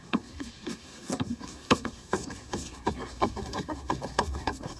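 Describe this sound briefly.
Clicks, knocks and rattles of hard plastic dashboard trim and a screwdriver as the glove box's fixing screws are undone and the glove box is worked loose.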